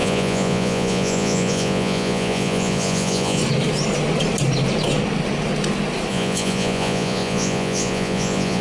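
A few light metallic clinks and taps as copper refrigerant tubing and hand tools are handled, clustered around the middle, over a steady low hum.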